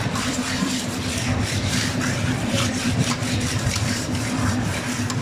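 A steel trowel scraping and tapping over wet stone-chip concrete in repeated short strokes, over the steady hum of an engine running.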